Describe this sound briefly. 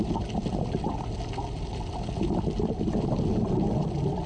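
Underwater recording of a scuba diver's breathing.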